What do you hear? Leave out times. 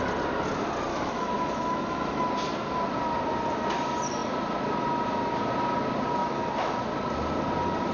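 1999 Orion V CNG bus, with its Detroit Diesel Series 50G natural-gas engine and Allison B400R transmission, running under way.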